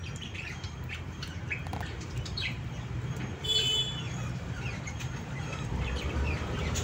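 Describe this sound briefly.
Puppies lapping and eating soft food from a metal bowl, with small wet clicks and many short, high chirps and squeaks.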